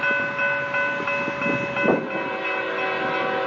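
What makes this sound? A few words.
train horn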